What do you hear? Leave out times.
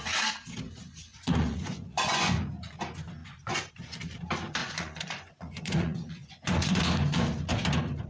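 Irregular knocking, scraping and rustling as a washing machine's corrugated plastic drain hose is handled and pushed into place against the machine's cabinet.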